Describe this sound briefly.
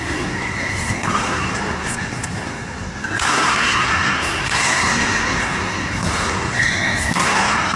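A badminton doubles rally: about five sharp racket-on-shuttlecock hits spread across the stretch.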